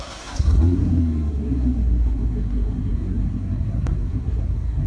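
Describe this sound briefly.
BMW E39 M5's S62 V8 starting up.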